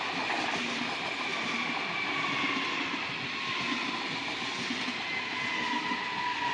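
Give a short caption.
S-Bahn electric multiple-unit train passing close by at speed: a steady loud rush and clatter of wheels on rail, with a whine that slowly drops in pitch as it goes by.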